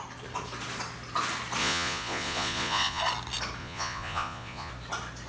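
Light clicks and short scrapes of kitchen dishes and utensils being handled, busiest in the middle with one sharper click about two and a half seconds in, over a steady low hum.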